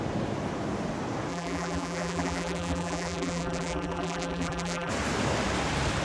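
Ocean surf heard from right at the waterline in the shallows: a steady rush of breaking waves and foam washing in.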